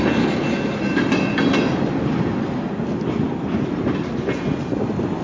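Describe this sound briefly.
Freight cars rolling past on steel wheels, clacking over rail joints with a few brief high squeals.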